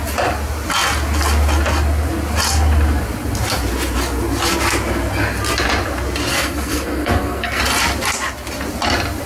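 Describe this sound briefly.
Plastic spatula scraping and tapping on a nonstick frying pan as semolina harcha cakes are turned over: a dozen or so short, irregular scrapes and knocks over a low steady hum.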